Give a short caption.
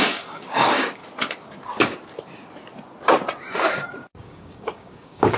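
Footsteps on gritty paving.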